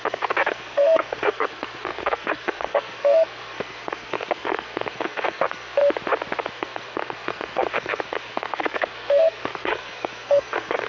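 2 m FM transceiver receiving a weak repeater signal: steady hiss broken by dense, irregular crackling clicks and pops, with several short beeps mixed in. This is a mobile signal breaking up at the edge of the repeater's range, picket fencing as the car moves.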